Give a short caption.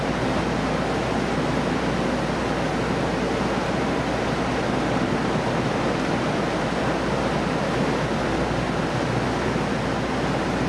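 Steady rushing of water jets spraying over gutted fish in a stainless-steel washing trough, mixed with the noise of the processing line.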